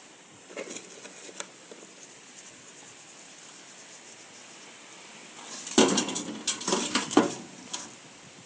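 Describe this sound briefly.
Salt sprinkled by hand onto a whole fish in a stainless steel bowl: scattered light ticks and patters of grains on the fish and the metal.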